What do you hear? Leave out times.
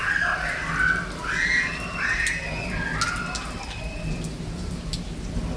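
Heavy rain falling and pattering on hard surfaces.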